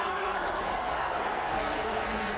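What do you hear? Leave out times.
College football stadium crowd cheering steadily after a touchdown.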